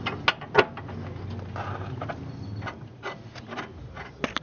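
Metal suspension parts, aluminium angle-kit pieces and bolts, clinking and knocking as they are handled and fitted by hand: a string of sharp clicks, the loudest two about half a second and just under a second in, and two more near the end.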